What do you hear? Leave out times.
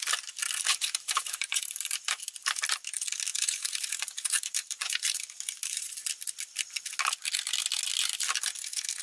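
Small knife blade scraping the edges of freshly drilled holes in a clear plastic storage box to deburr them: quick, irregular rasping strokes with sharp little scratches.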